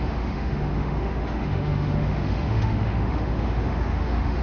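Street traffic: a steady low rumble of car and truck engines, with a low engine hum coming and going a few times.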